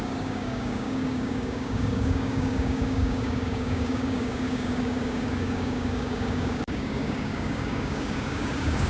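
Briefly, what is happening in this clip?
City street traffic: buses and cars running, with engine noise throughout.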